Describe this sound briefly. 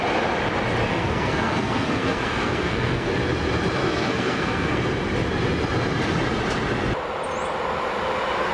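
Container freight train wagons passing close by at speed: a steady, loud rush of wheels on rail.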